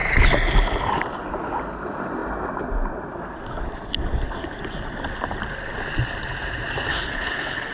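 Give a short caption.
A few sharp knocks as the camera is handled among stream stones.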